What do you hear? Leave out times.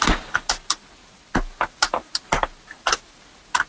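Computer keyboard keys being pressed: scattered single keystrokes.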